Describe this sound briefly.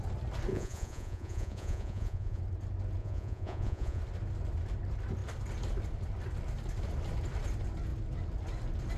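Scania N250UD double-decker bus on the move, heard from inside the cabin.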